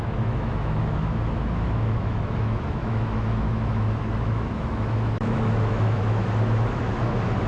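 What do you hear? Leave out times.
Street traffic of city buses and cars passing, with a steady low engine hum.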